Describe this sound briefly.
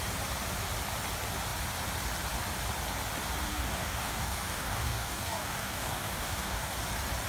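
Many fountain jets spraying and splashing back into a pool: a steady rushing hiss of falling water.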